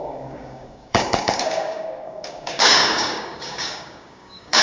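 Airsoft gunfire echoing in a plywood-walled indoor arena: three sharp shots in quick succession about a second in, then louder rapid strings of shots near the middle and again near the end.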